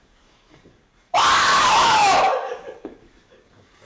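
A young man screams once in shocked excitement, about a second long, starting just over a second in; the pitch rises and then falls, and the scream is loud enough to clip the recording before it trails off.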